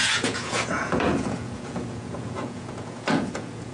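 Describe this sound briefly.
Handling noise of a wooden straightedge being set up against a Piper J-3 Cub's fabric-covered tail fin: a rustling scrape.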